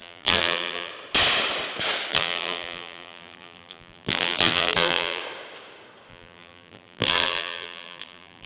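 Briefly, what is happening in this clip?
Shotgun shots.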